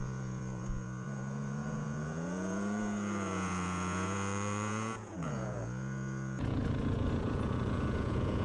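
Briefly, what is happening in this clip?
Dirt bike engine running at a steady, even pitch.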